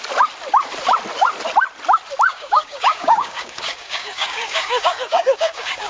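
A rapid run of short, rising yelps, three or four a second, over splashing water.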